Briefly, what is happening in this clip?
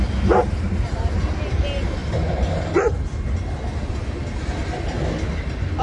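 Freight train rolling past with a steady low rumble.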